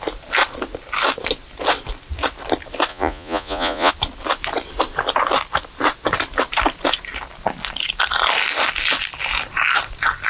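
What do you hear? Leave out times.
Close-miked biting and crunching of a fried glutinous-rice cheese ball, its crisp crust crackling in quick clusters of crunches, with three heavier bouts of biting.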